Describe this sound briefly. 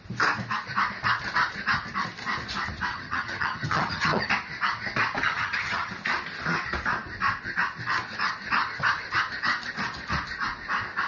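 Three-month-old pug puppy breathing hard as it runs in circles.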